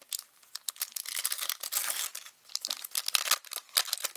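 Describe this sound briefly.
Foil wrapper of a Pokémon TCG booster pack crinkling and tearing as it is ripped open by hand.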